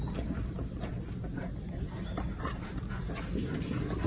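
A dog whimpering softly, with scattered light clicks.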